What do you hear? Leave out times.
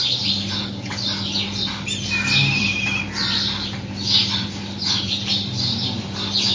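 Two cats in a fighting standoff, growling low and letting out drawn-out yowls that rise and fall in pitch.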